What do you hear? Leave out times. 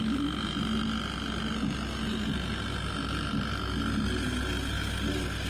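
Model BR Class 03 diesel shunter running on a toy railway: its small electric motor buzzes unevenly while a steady high whine sounds over it, and the wheels rattle along the plastic-sleepered track.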